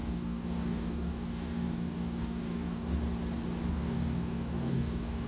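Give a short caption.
Vehicle engine idling: a steady low hum with no change in speed.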